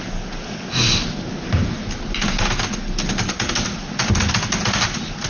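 Typing on a computer keyboard: quick runs of key clicks with short pauses between them, starting about two seconds in.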